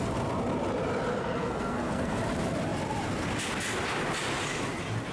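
Steel roller coaster train running along its track, heard from on board: a loud, steady rumble and clatter of the wheels that eases slightly near the end.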